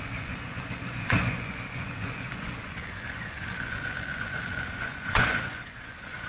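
Radio-controlled model warship's sound unit firing its gun effect: two sharp bangs about four seconds apart, over a steady high whine that drops in pitch about two and a half seconds in.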